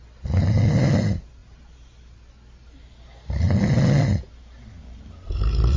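English bulldog snoring loudly while asleep: three long, low snores, about two seconds apart.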